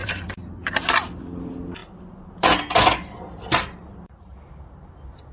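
Handling of a metal-and-plastic mitre-saw stand: a quick run of sharp clicks from its clamp levers and fittings, then a clatter, then three loud knocks as a timber plank is set down on the stand.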